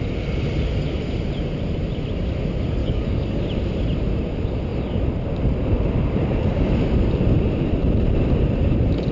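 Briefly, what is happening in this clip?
Wind buffeting the microphone of a camera on a moving bicycle, a steady low rumble mixed with road noise.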